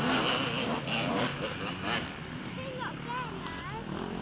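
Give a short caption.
Off-road enduro motorcycles riding along a dirt track, their engines running and revving as they pass.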